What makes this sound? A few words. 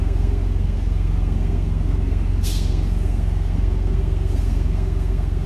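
truck engine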